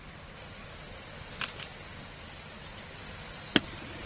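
Barium hydroxide octahydrate crystals poured through a plastic funnel into a small glass beaker: two brief rustles about halfway through over a steady low hiss, then a single sharp click near the end.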